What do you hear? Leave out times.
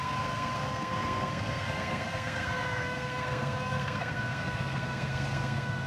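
AAV7 amphibious assault vehicles running. First, the low, steady engine drone of a vehicle swimming at sea.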